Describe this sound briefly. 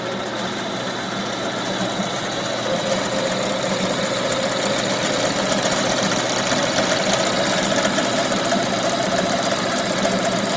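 Commercial embroidery machine stitching at speed.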